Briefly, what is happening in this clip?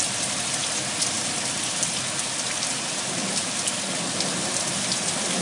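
Steady rain falling on a wet street.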